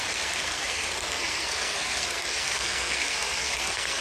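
HO scale model passenger train rolling past on sectional track: a steady hiss of metal wheels on the rails with a low hum underneath.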